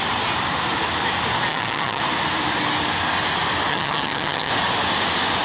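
Steady outdoor background noise, an even hiss and rumble with no distinct events.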